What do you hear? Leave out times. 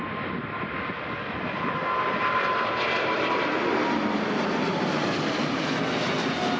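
Widebody jet airliner passing close by, its engine noise growing louder and brighter.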